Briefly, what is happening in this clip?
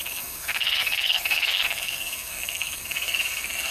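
A chorus of frogs calling continuously in a rice paddy.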